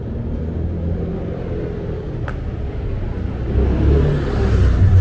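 A car passing close by on the street: a low engine rumble with tyre hiss that grows louder about four seconds in and peaks near the end.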